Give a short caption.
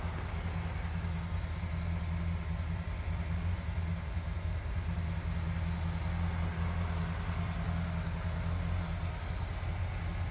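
The V8 engine of a 1951 Chevrolet 3100 pickup idling steadily.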